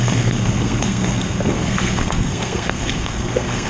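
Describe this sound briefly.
Footsteps sloshing and splashing through shallow floodwater on a paved street, in many short irregular splashes.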